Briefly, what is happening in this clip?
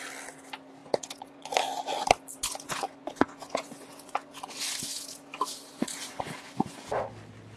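Plastic air-cushion packaging and bubble wrap being handled and pulled out of a cardboard parcel, crinkling and rustling with many sharp crackles, over a faint steady hum.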